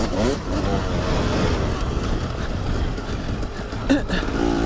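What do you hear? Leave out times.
KTM EXC 300 two-stroke enduro bike's single-cylinder engine under way, its pitch climbing and dropping over and over as the throttle is worked. Short knocks and clatter from the bike over rough ground run through it.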